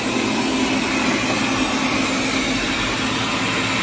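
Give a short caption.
Wyze robot vacuum running steadily: an even whir of its suction fan and brushes with a faint whine.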